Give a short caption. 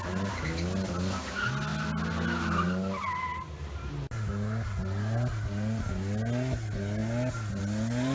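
Nissan 240SX drift car sliding, its engine revs climbing and dropping over and over while the tyres screech.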